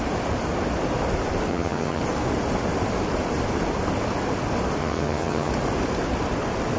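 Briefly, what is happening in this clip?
Steady rush of flowing river water, an even hiss with no break or change.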